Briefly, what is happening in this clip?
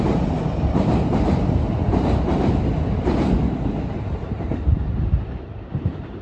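Tokaido Line E231-1000 and E233-3000 series electric commuter train pulling away, its wheels clattering heavily over rail joints on a steel railway bridge as it gathers speed.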